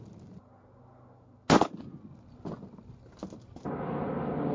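.50 caliber muzzleloader rifle firing one shot about two seconds in, loaded with a saboted .38 caliber cast lead bullet over Pyrodex; the report is sharp and dies away quickly. A few faint clicks follow, a steady rushing noise comes up near the end, and another shot cracks right at the end.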